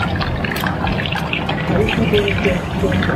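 Handfuls of wet, fermented coffee beans in parchment being scooped out of a fermentation tank. Water drips and trickles back into the tank, and the beans make small gritty clicks as they rub together in the hands.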